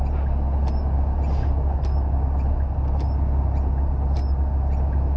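Inside the cabin of a square-bodied VW Gol with the CHT 1.6 engine at highway speed: steady engine drone and tyre and road noise on a wet road. A light tick comes about every half second.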